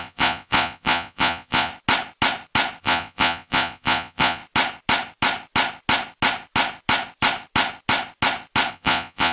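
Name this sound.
knocking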